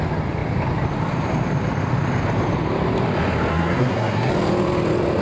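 Steady wind rush on the camera microphone of a moving bicycle, mixed with the noise of city traffic, cars and motorcycles.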